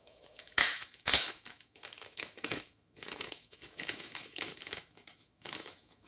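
A small clear plastic packaging bag crinkling as hands open it to take out tiny fabric doll blankets. Two sharp, loud crackles come about half a second in, then softer, intermittent crinkling.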